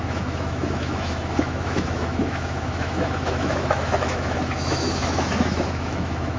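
Water splashing and churning in a lift net as it is hauled up, with many small irregular splashes and a sharper knock near the end. A motor hums steadily underneath.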